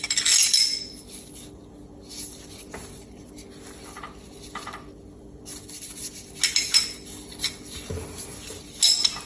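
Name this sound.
pistol parts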